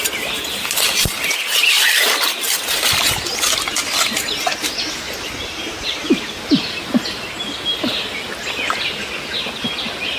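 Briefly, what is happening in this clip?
Hands digging and groping in a muddy, water-filled hole.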